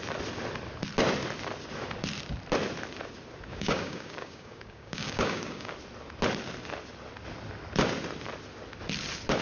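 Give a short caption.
A 500-gram, 25-shot consumer firework cake (Cutting Edge Fireworks' Holy Cow) firing.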